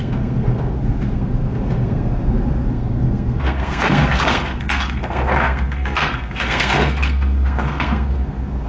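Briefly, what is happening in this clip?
Clatter of small objects being picked up and set down on a wooden desk.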